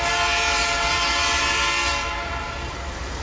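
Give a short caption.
A freight train's cars roll past on the rails with a steady heavy rumble and clatter.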